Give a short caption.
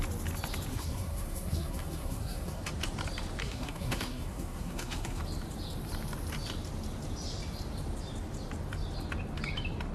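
Small birds chirping on and off over a steady low hum and a faint high hiss, with scattered clicks of keyboard typing. It is a mixed office-and-park ambience.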